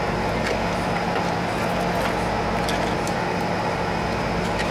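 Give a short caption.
Steady hum and hiss of a workshop, with a few light clicks and taps as small tools and parts are handled on a workbench.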